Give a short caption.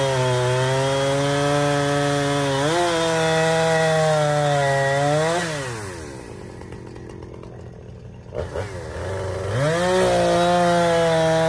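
Husqvarna two-stroke chainsaw bucking a log into rounds: three long cuts at full throttle, the engine note dipping under load and climbing as each cut breaks through. Between cuts it drops back to idle.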